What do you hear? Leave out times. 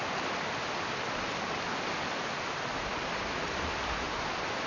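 Steady, even rush of a river's flowing water.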